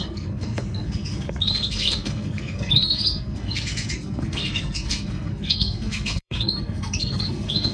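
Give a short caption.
Parisian frill canaries chirping and calling in many short, separate notes, some sliding down in pitch, over a steady low background hum.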